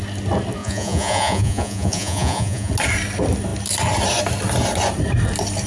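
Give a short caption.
A metal utensil stirring a thick tomato-and-egg sauce in a small stainless steel saucepan, clicking and scraping against the pan, with a steady low hum underneath.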